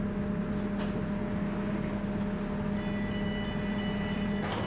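A stationary three-phase AC (Drehstrom) AEG/MAN/Siemens DT1 U-Bahn train humming steadily from its onboard equipment, with a faint high whine joining about three seconds in. A short, sharp hiss comes near the end.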